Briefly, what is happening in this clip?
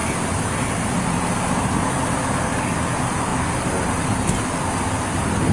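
Steady road-traffic and vehicle-engine noise from the street, picked up by a police body-worn camera's microphone.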